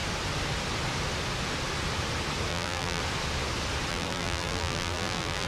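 Waterfall: a steady, even rush of falling water with a low rumble beneath, unchanging throughout.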